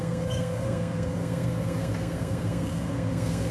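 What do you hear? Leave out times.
Tour boat's motor running steadily on board: a low drone with a constant hum tone above it.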